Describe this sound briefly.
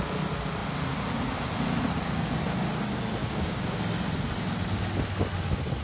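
Mud Buddy HDR 40 EFI surface-drive mud motor running at speed on a boat, with a steady engine note over a rushing hiss.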